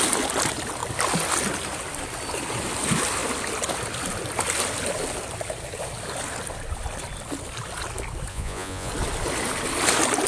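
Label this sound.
waves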